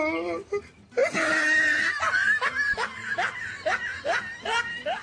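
A man laughing: a drawn-out, wavering sound at first, then after a short break a run of short rising "ha" bursts, about three a second.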